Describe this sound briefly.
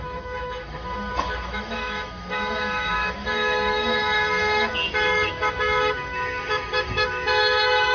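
Several car horns honking together in long, overlapping blasts, with voices underneath: a wedding car convoy setting off.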